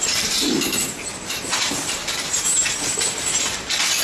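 Handling noises: cloth rustling and light clinks of metal restraint chains, in short scattered bursts.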